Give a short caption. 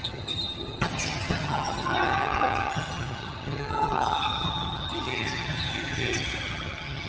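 Indoor volleyball play in a large hall: the ball is struck and bounced on the hardwood floor, with sharp hits scattered through. Players shout calls, and the sound echoes around the hall.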